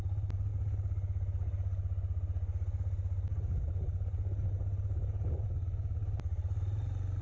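Sport quad (ATV) engine running at steady low revs while being ridden, heard close from the rider's seat, a deep rapid exhaust pulse that holds even throughout.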